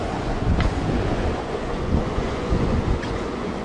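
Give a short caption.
Steady rush of a flowing river, with low, uneven wind buffeting on the microphone.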